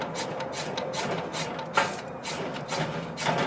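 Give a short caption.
Ferro rod struck over and over with a knife.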